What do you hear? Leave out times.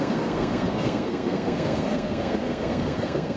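Union Pacific freight train's cars rolling past close by.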